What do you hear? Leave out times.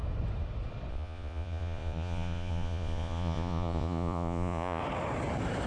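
Norwegian Boeing 737 jet airliner taking off at full thrust.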